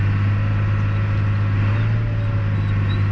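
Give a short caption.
Vehicle engine running steadily under load, heard from inside the cab.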